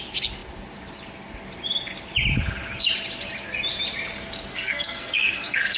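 Small birds chirping repeatedly, short high calls scattered throughout, with one dull thump about two and a half seconds in.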